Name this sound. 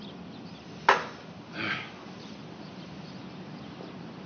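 bar counter objects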